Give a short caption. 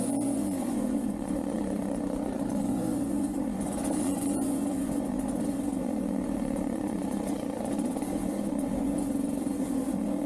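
Beta 250RR two-stroke enduro motorcycle engine running under riding load.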